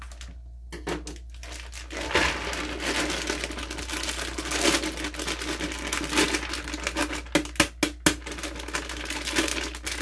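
Plastic mushroom grow bag crinkling as it is handled and emptied of colonized rye grain into a plastic tub, starting about one and a half seconds in. A few sharp clicks come about seven and a half seconds in.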